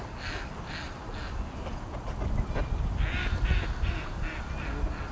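Mallard ducks quacking in two runs of rough, evenly spaced quacks, the second run starting about two and a half seconds in, over a low rumble.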